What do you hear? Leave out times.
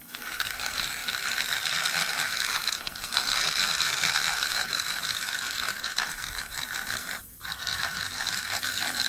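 Fishing reel being cranked, its gears whirring in long stretches broken by short pauses, as a small channel catfish is reeled in to the bank.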